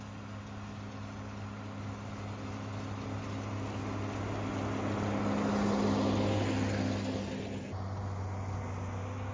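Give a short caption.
A John Deere tractor's diesel engine runs steadily while pulling a John Deere round baler along the alfalfa windrows.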